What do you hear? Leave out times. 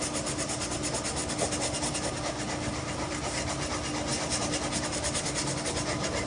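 Pencil eraser rubbing rapidly back and forth over bare wood, erasing pencil guide lines around a wood-burned signature.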